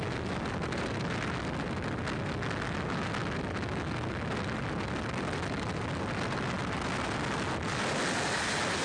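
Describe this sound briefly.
Loud, steady wind noise from freefall buffeting a skydiver's camera microphone.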